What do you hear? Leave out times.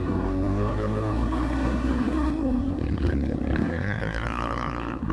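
Yamaha Raptor 700 single-cylinder engine being ridden hard, its pitch rising and falling repeatedly with throttle and gear changes, with other ATV engines close by, one with a loud exhaust can.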